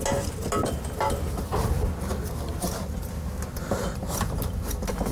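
Light, scattered clicks and taps of hands handling a plastic fuel-line fitting and its caps while the line is being fitted, over a faint steady room hum.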